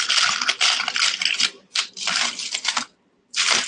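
Costume jewelry clinking and rattling as hands rummage through a box of metal bangles, chains and wooden bead bracelets: dense runs of small clicks, with a brief pause about three seconds in before more clatter.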